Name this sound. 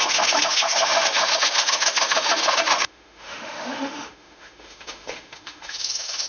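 hand plane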